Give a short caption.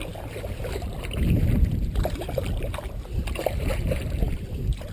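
Sea kayak being paddled with a double-bladed paddle: repeated strokes splashing and swishing through the water.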